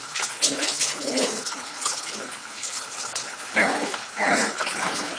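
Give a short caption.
Young puppies play-fighting, giving a string of short growls and yaps.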